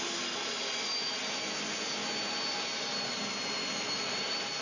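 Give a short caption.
Pro-Tech 10-inch benchtop table saw switched on.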